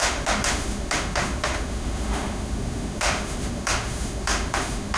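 Chalk tapping and scratching on a blackboard as words are written: a run of sharp, irregular taps, a pause of about a second midway, then more taps.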